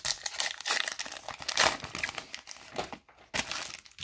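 Crinkling and tearing of a 2018 Topps Heritage High Number baseball card pack wrapper as it is torn open by hand. The dense crackle lasts about three seconds, then a brief pause and a few last crinkles.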